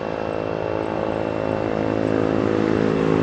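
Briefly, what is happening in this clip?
Boeing 737-800's CFM56-7B turbofan engines at approach power as the airliner flies past on landing.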